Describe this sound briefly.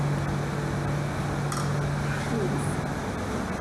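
Steady low machine hum, with a few faint clinks of a serving spoon against steel buffet dishes.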